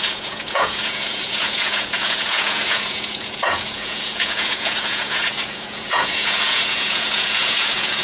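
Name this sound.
frying sausages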